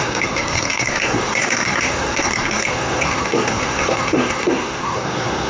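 Sharp, high clicks in quick irregular clusters, with a few duller knocks among them near the end; they die away about five seconds in, leaving a steady hiss.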